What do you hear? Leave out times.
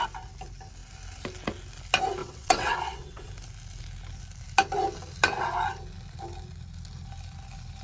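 Steel spatula scraping and knocking in a nonstick kadai as pan-fried okra pieces are scooped out and dropped into a glass bowl.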